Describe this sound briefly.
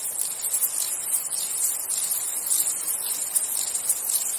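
Steady high-pitched chorus of chirping insects, a dense, rapid trilling that runs on unbroken.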